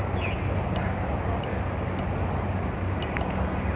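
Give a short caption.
Steady city traffic rumble with a low, even hum and no break.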